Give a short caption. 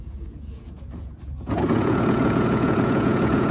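Merrylock MK4075 overlock/coverstitch machine sewing a coverstitch seam through fabric, its motor and needle mechanism running at a steady speed with a constant high tone.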